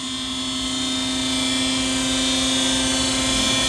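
Bekamak BMSY 320 DGH double-mitering metal bandsaw running after being switched on at its control panel, a steady electric-motor hum while the saw head swivels to a miter angle. Its pitch dips slightly near the end.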